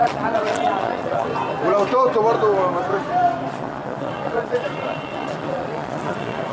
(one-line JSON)
{"title": "Tahrir Square, Al-Qahira, Ägypten - Tahrir Square", "date": "2012-05-08 15:28:00", "description": "The recording was made in the evening hours (about 9.30pm) on april 30th using a Zoom H4N. Passersby, a kid playing on a toy pan flute, an ambulance passing. In opposite is the tent camp of the democracy movement.", "latitude": "30.04", "longitude": "31.24", "altitude": "50", "timezone": "Africa/Cairo"}